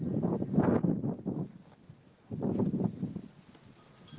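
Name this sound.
wind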